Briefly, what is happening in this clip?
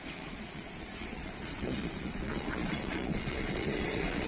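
Steam locomotive rolling slowly in tender-first, its wheels clacking over rail joints and growing louder as it comes nearer.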